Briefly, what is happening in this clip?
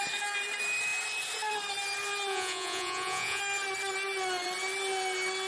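Compact electric trim router (DMP02-6) running at high speed and cutting into a wooden door to make a recess for a door lock.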